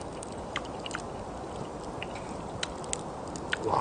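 A person chewing a mouthful of food with the mouth closed, small sharp clicks scattered through it, over a steady low background hiss.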